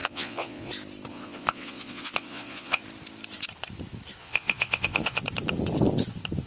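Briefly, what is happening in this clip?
Cleaver chopping vegetables on a thick wooden chopping block: scattered single cuts.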